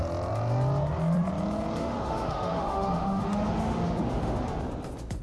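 Chevrolet Corvette V8 engine accelerating hard on the track, its pitch climbing and stepping back with gear changes.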